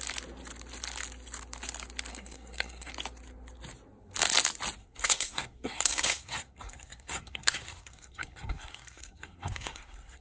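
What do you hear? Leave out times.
Hands squeezing and pressing thick white slime, which crackles and pops with many sharp clicks.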